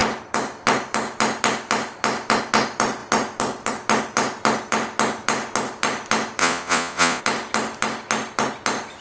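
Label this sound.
hammer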